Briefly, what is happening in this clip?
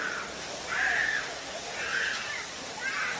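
Beef patty, egg and buns sizzling on a steel flat-top griddle.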